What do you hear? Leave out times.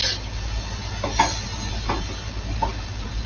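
Computer mouse clicking.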